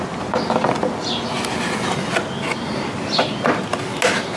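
Scattered light clicks and taps of a homemade molded HDPE plastic air box cover being handled and set against a lawnmower, with two sharper knocks past the middle.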